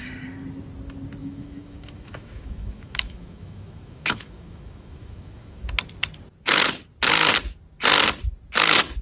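A tool is working a screw-in ground anchor at the foot of a windmill tower leg. A few scattered knocks are followed by four short bursts of rapid clicking, about two-thirds of a second apart.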